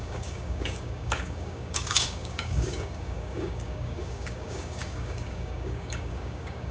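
Eating by hand: kerupuk crackers crunched and food picked from a plate, with a few sharp crunches and clicks, loudest about two seconds in, over a steady low hum.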